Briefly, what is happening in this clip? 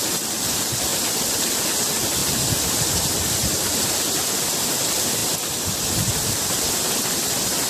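Steady hiss of falling water from a tall waterfall, an even rush with most of its strength in the high end and no let-up.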